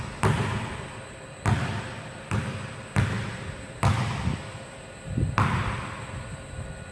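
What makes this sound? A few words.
basketball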